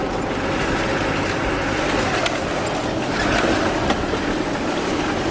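Land Rover Discovery driving slowly along a muddy, waterlogged track, heard from inside the cab: a steady low engine hum with rattling and jolting noise.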